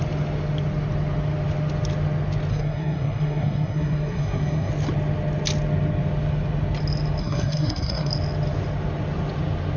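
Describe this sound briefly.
Steady low engine drone that holds unchanged throughout. A few brief high peeps sound over it.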